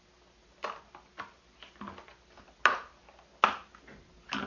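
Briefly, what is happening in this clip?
Two-part ball-shaped baking mould being handled and its halves pulled apart: a few faint ticks.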